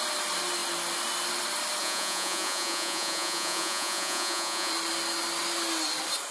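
Handheld corded electric power tool running steadily with a whine over a hiss; its pitch sags and the level dips briefly near the end, as if under load.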